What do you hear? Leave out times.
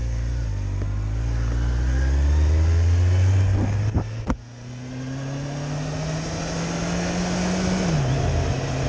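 Motorcycle engine pulling away and climbing through the gears, with wind rushing over the microphone.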